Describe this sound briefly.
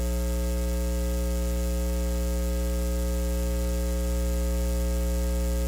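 Steady electrical mains hum with a buzzy edge and a background hiss, unchanging throughout.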